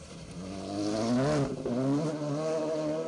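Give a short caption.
Rally car engines revving hard, their pitch climbing and dropping again and again through gear changes and lifts, in several separate passes that cut off abruptly from one to the next.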